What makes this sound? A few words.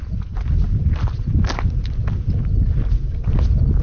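footsteps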